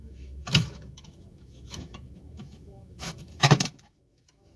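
Sharp clicks and knocks of multimeter probes and a screwdriver being handled against the diode studs and metal case of an opened transformer battery charger: one a little under a second in, then two close together past the three-second mark, the last the loudest, with faint ticks between.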